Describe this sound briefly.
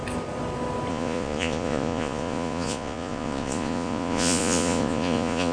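A hand squishing and mixing soaked rice in water in a steel bowl, with drips, small splashes and scattered light clicks against the metal. A steady hum runs underneath.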